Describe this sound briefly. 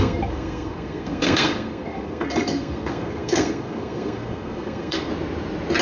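Irregular metallic clinks and knocks, about a dozen, from hand work at a CNC router's spindle head.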